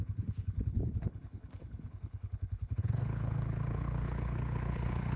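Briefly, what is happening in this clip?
Polaris RZR side-by-side buggy engines running.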